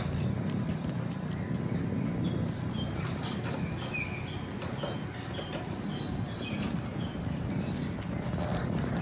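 Kittens suckling on a knitted blanket: soft rhythmic sucking and smacking over a low rumble, with faint high chirps scattered throughout.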